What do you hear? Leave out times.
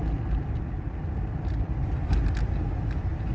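Car driving on a paved road, heard from inside the cabin: a steady, low rumble of engine and tyre noise.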